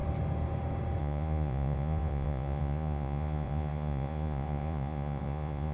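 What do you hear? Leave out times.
Interior sound of an Iveco Crossway 14.5 LE bus cruising at steady road speed: a constant low diesel engine drone with a steady high whine over it.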